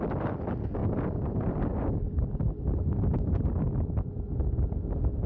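Heavy wind buffeting the microphone from riding at speed on an electric longboard, over the low rumble of its wheels on the pavement, with scattered small clicks.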